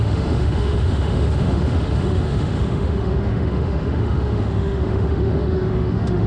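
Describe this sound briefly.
Airplane cockpit noise on the final moments of a landing approach.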